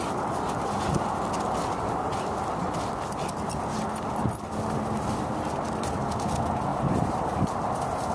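Dogs at rough play: panting and paws scuffling and pattering over dry leaves and wood chips, with many short crackles, over a steady background noise.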